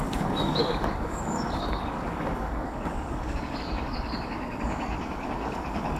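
Small woodland birds chirping: a few short high calls, including a quick falling run of notes about two seconds in and more chirps around four to five seconds, over a steady low rumble.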